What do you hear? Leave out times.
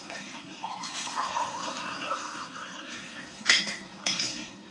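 Spoons and forks clinking and scraping against glass and ceramic plates during a meal, in scattered sharp clinks, a few much louder than the rest.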